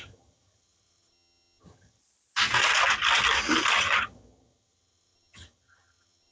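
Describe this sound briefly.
Small hard parts clinking and rattling as they are rummaged through by hand.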